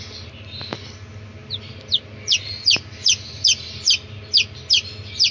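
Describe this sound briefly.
Chicken chick peeping.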